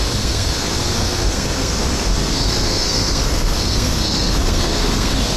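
Steady, loud rush of moving air buffeting the microphone, with a deep low rumble underneath.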